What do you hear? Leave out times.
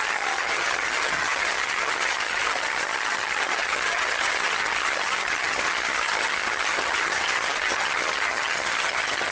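Theatre audience applauding steadily, with a few voices calling out over the clapping.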